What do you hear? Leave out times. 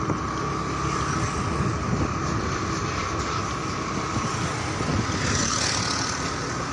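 Two-wheeler riding along a road with its engine running steadily, a steady whine over a low rumble, and wind rushing over the microphone.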